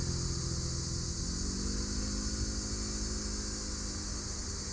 Cicadas cry, Bird calls, traffic sound
Sony PCM D50
4 July 2012, 10:31